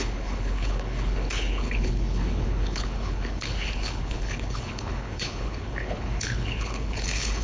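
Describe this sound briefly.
Close-miked chewing of crumb-coated fried bread, with wet mouth sounds and scattered small clicks, over a steady low hum.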